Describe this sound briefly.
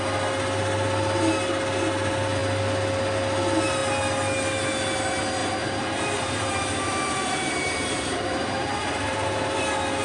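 Felder FB501 bandsaw ripping a dead blue cedar log lengthwise.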